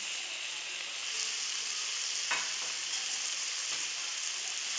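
Chicken, cabbage and capsicum frying in a hot pan: a steady sizzling hiss, with a single light click about halfway through.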